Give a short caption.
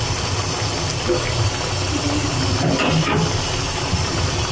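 Steady low hum and hiss of a karahi of spiced masala cooking over the stove.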